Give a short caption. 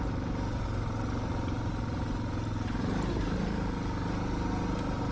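Engine of a small off-road vehicle running steadily while riding a gravel track.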